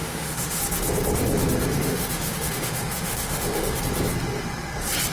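A cloth rubbed back and forth in quick, even strokes on a wooden surface, scrubbing at a mark scribbled in mechanical pencil lead.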